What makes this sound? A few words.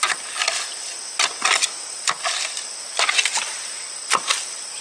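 chopping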